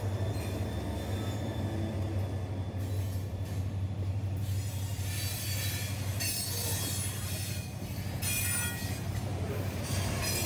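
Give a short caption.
A diesel freight locomotive's air horn blowing several blasts, two of them long.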